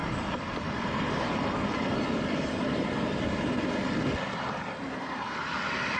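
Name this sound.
engine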